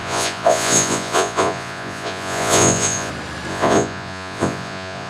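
Clattering knocks and scrapes of a boat blind panel being handled and leaned against the shop wall: about seven separate knocks, the loudest about two and a half seconds in with a brief metallic ring.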